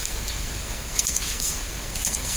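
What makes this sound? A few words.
computer mouse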